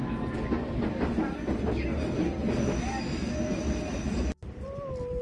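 London Underground train running, heard from inside the carriage: a loud, steady rumble and rattle of the train on the track. The sound cuts off abruptly about four and a half seconds in, and a wavering voice follows.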